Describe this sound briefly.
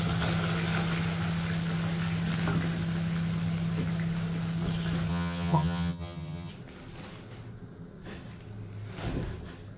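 Chicken pieces sizzling as they fry in oil in a stainless steel pot, turned with a slotted spoon.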